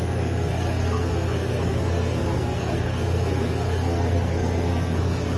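Steady low hum of an electrical appliance running in the room.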